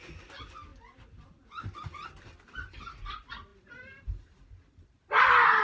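A young child's high-pitched squeals and babbling in short bursts, then a loud shriek lasting about a second near the end.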